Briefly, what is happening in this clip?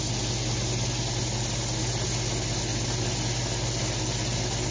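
Small electric blender grinding raw sunflower seeds into butter.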